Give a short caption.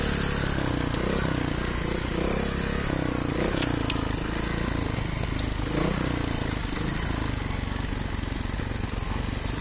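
Trials motorcycle engine running at low trail speed, the throttle opened and closed in short bursts so the engine note rises and falls.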